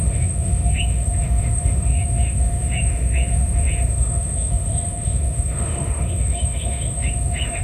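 Small birds chirping in quick, repeated short notes, over a steady low rumble and a thin, steady high-pitched whine.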